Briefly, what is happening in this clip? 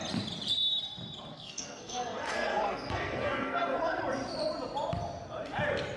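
Basketball bouncing on a hardwood gym floor during play, mixed with steady voices of players and spectators, all echoing in a large gymnasium.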